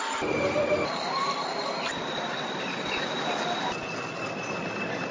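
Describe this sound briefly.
Steel being machined as gear teeth are cut into a large blank on a lathe: a steady high whine of the cutting tool over a grinding metal-cutting noise.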